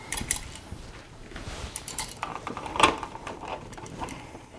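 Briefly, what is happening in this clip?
Screwdriver loosening the brass terminal screws of a single-pole wall switch while the wires are unhooked: faint, irregular small clicks and scrapes of metal and plastic, with a few sharper clicks.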